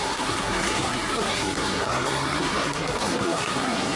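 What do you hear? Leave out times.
Alta Redshift MXR electric dirt bike being ridden along a tight trail: steady riding and wind noise with a faint, wavering low tone running under it.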